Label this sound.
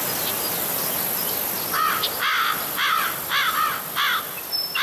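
cow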